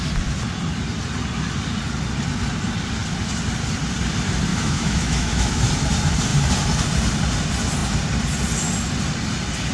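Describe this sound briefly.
M62M diesel locomotive passing close by.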